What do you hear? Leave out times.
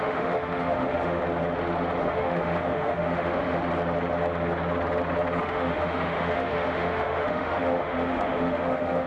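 Loud, steady drone of a helicopter's engine and rotor, unbroken throughout.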